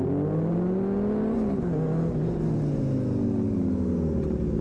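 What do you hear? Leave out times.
Inline-four sport motorcycle engine under way, its revs climbing and dropping again and again as the rider works the throttle and shifts gears.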